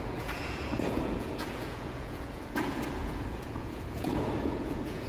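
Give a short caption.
Tennis rally.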